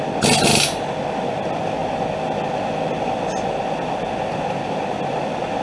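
Impact wrench running down a wheel hub assembly mounting bolt in two short, quick bursts about half a second in, over a steady background hum.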